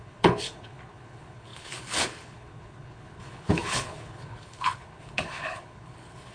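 A chef's knife cutting garlic chives on a plastic cutting board: several separate sharp knocks of the blade through the stalks onto the board, the loudest about half a second in.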